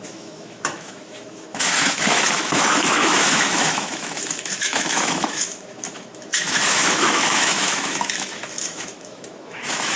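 A plastic bag of dry cat food crinkling and rustling as it is handled and scooped from, in several bursts that begin about one and a half seconds in.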